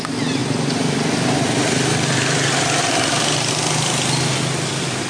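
A motor vehicle engine running steadily, swelling in the first second and easing slightly near the end, with a single sharp click just after it starts.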